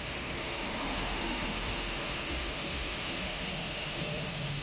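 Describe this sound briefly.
Steady high-pitched hiss with a faint steady humming tone beneath it, unchanging throughout.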